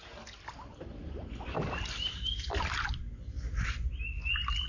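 Wooden canoe being paddled: paddle strokes swishing through the water, with two sharp knocks of the paddle against the hull near the middle.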